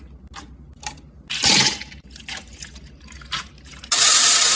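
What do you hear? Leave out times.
Kitchen handling sounds: scattered taps and clunks of utensils and containers.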